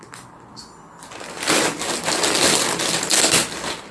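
Clear plastic packaging around a pack of yarn balls crinkling as it is handled, starting about one and a half seconds in, with a louder rustle near the end.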